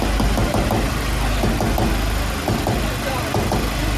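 Shaved ice being packed by hand into a ball around a stick: quick clusters of three or four sharp pats as the palms press and squeeze the ice, over a steady low hum.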